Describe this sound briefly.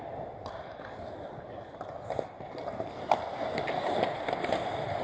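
Pickup ice hockey: a steady scrape and hiss of skate blades on the ice, broken by sharp clacks of sticks and puck striking at irregular moments.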